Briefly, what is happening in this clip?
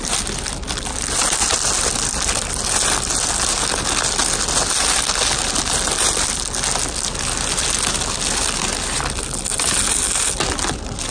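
Thin disposable plastic gloves crinkling and rustling as the hands pick apart banana flower florets and pull out their pistils. The rustling is irregular, with a few small sharp snaps.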